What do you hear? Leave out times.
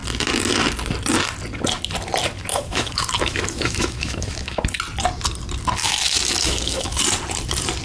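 Crispy honey-glazed fried chicken being bitten and chewed close to the microphone.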